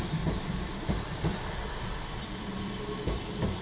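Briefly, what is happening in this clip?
Diesel multiple-unit train running along the line: a steady engine and running drone, with the wheels knocking over rail joints in quick pairs, several times.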